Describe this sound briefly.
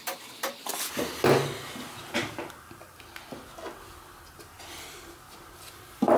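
Plywood strips and a glue bottle handled on a wooden workbench: scattered light taps and rubbing.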